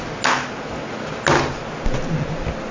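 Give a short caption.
Three sharp knocks, like a hard object set down or bumped on a wooden tabletop.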